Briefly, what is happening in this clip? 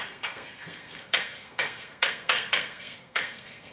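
Writing on a board in a lecture room.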